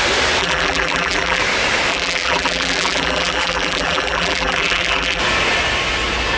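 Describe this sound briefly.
3-rail O gauge model train running on its track with a steady rumble and clatter.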